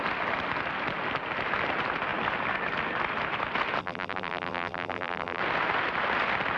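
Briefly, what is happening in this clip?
Studio audience applauding steadily: dense, even clapping for the arriving mystery guests.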